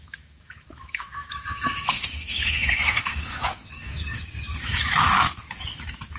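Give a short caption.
Handling noises from a wire-mesh fish cage in shallow swamp water.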